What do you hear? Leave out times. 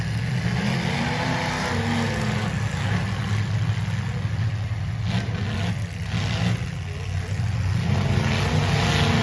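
Demolition derby car engines running loudly, revving up and dropping back several times over a steady rumble.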